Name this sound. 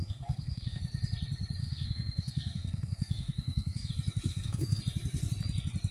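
boat engine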